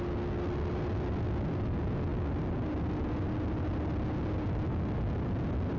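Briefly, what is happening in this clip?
Triumph Tiger 1200 GT Pro's three-cylinder engine held at a near-constant high rev in sixth gear at about 200 km/h, its top speed. Heavy wind rush on the microphone drowns most of the engine, which shows as a thin steady hum with small dips in pitch.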